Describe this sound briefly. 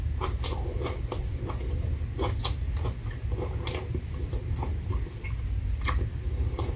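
A person chewing and biting broccoli stalks.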